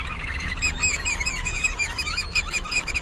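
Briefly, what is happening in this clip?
Birds chirping and chattering in fast runs of short, high notes, several voices overlapping.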